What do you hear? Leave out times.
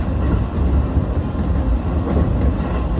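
Passenger train running on rails.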